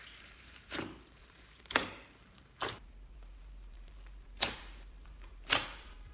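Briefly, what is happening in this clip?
Slime being squished and kneaded by hand into foam beads and sprinkles, giving a steady crackle with many sharp pops and clicks.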